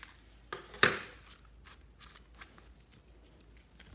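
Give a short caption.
Slime being pulled from the compartments of a segmented plastic case, a run of irregular crackly clicks and sticky peeling sounds from the plastic lids and slime.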